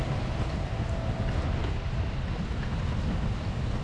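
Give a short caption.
Wind buffeting the microphone of a walking camera, a steady low rumble.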